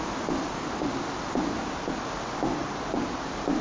pedestrian bridge, river Mura, Graz - green boots on the pedestrian bridge across the river Mura